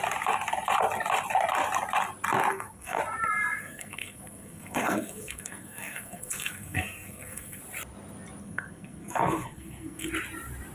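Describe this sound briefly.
Intermittent rustling and handling noises.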